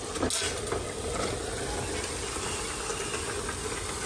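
Soft boiled eggplant pieces being scraped off a plate into a pan of simmering masala: a brief soft splat about half a second in, then a few small taps, over a faint steady sizzle from the pan.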